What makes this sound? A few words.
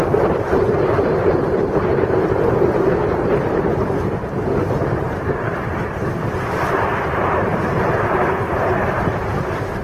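jet aircraft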